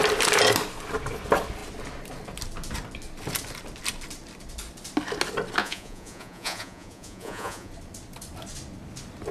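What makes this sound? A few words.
foil wrapper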